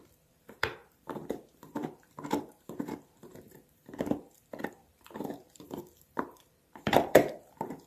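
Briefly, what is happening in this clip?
A large dog gnawing a hard, chicken-flavoured chew-toy bone.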